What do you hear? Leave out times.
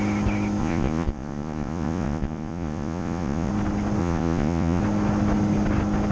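Outboard motor running at a steady pace as the fishing boat moves across calm water, with wind buffeting the microphone.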